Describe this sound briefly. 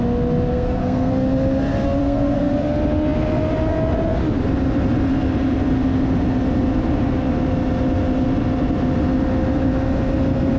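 2021 Honda CB650R's inline-four engine, through an Akrapovic titanium full-system exhaust with the dB killer removed, running at highway speed.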